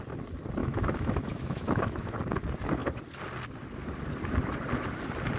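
Strong wind buffeting the microphone over the rushing water along the hull of a small sailing keelboat moving fast through choppy, wind-against-tide sea, with a louder hiss of water about five seconds in.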